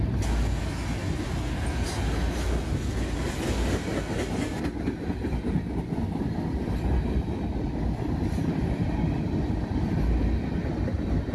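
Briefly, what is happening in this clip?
Canadian National freight train's cars rolling past at a grade crossing: a steady low rumble with wheels clicking over rail joints.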